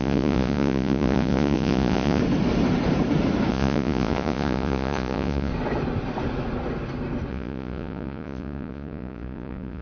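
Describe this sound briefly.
Passenger train running through at speed: the locomotive.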